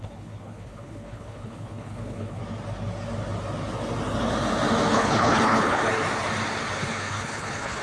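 A GWR High Speed Train's Class 43 diesel power car arriving at a platform, its engine hum and wheel-on-rail noise growing louder as it approaches, loudest about four and a half to five and a half seconds in as the power car passes. The coaches then roll by with a steady, slightly fading rumble.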